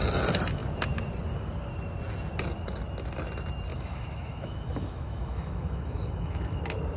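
A windshield-removal knife rasps through the urethane at the start. Then the cracked windshield glass gives about five sharp cracks as the knife is pulled, the sign of pulling at the wrong angle. A bird calls three times with short falling chirps.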